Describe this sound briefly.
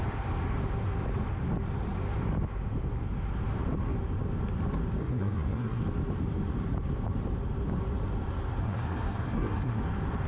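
Wind rushing over the microphone of a camera on a bicycle descending at 24 to 30 mph, a steady, loud noise mixed with road noise.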